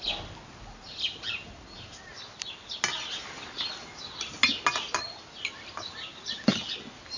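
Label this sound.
rooster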